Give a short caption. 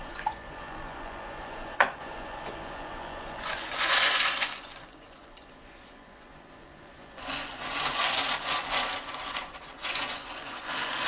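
A pot of water at the boil.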